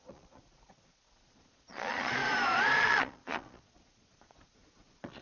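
A cordless drill-driver runs for about a second and a half, driving a screw into the cabinet. Its whine dips in pitch under load, recovers, then stops abruptly. Light handling knocks come before and after.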